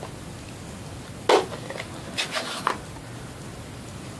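Plastic craft supplies, ink pad cases among them, handled on a desktop: one sharp click about one and a half seconds in, then a few lighter clicks and taps.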